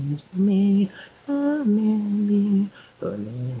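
Isolated female pop vocal singing with no instruments: a few short sung phrases with brief gaps between them and a longer held note about halfway through.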